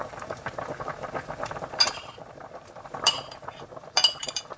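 Spicy chicken stew bubbling at a boil in a stainless steel stockpot while a metal utensil stirs it and clinks against the pot with a ringing note: once about two seconds in, again past three seconds, and in a quick run of clinks past four seconds.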